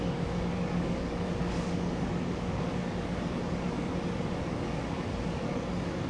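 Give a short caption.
Long Island Rail Road electric train pulling out of an underground station and running off into the tunnel: a steady hum and rumble that holds level.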